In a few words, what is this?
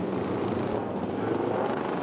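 motorcycle engine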